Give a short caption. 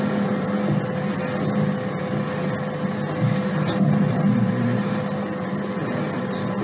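Room tone of a courtroom audio recording: a steady electrical hum and low background rumble.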